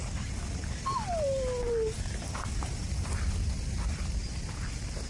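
A single sika deer call, about a second long, sliding down from a high squeak to a lower pitch, about a second in. A low steady rumble and a few faint clicks run underneath.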